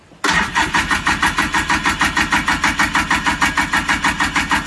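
Two-stroke ATV engine cranking on its electric starter with starting fluid sprayed in, a steady chug of about five or six compression beats a second that begins about half a second in. It turns over without firing or catching.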